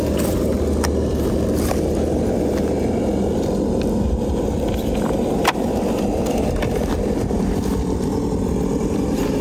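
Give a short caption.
Traxxas TRX-4 scale RC crawler's electric motor and gearbox running with a steady whine as it crawls over rocks and gravel.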